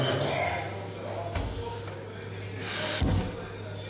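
A single sharp thump about three seconds in, over a steady low hum.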